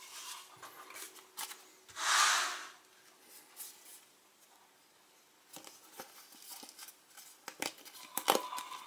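Paper sticker packets being handled on a table: a loud ripping rustle about two and a half seconds in, then a run of sharp crinkles and clicks near the end as a packet is torn open.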